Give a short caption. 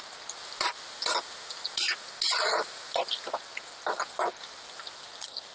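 Chopped onions and a spoonful of paste sizzling in hot oil in a hammered metal kadai, while a metal spatula stirs and scrapes against the pan with frequent clinks.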